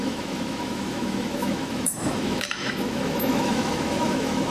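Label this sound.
anvil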